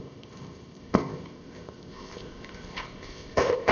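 Wooden spatula stirring rice in a stainless steel pot: quiet scraping with a few sharp knocks of the spatula against the pot, one about a second in and the loudest near the end, over a faint steady hum.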